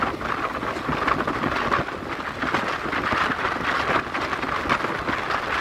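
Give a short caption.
Passenger train running along the track, a steady noise of wheels on rails.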